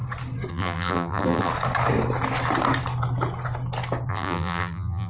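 Hands handling a cardboard tripod box and opening its end flap: a string of irregular taps, scrapes and paper rustles, over a low steady hum.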